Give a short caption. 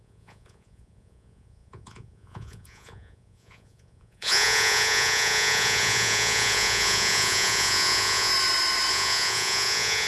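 DeWalt cordless drill boring dowel holes into a wooden board through a metal drill-guide jig.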